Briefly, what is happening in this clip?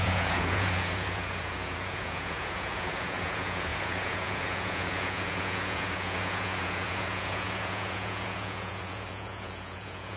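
Pressure washer spraying concrete through a turbo (rotating) nozzle: a steady hiss of water blasting the slab over a low motor hum.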